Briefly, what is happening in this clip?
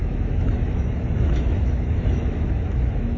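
Steady low rumble of a London bus's engine and road noise heard from inside the bus.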